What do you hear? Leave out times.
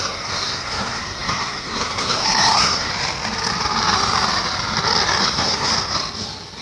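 Toy bullet train running on its track.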